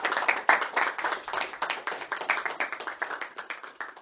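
Audience applauding, dense clapping that thins out and fades near the end.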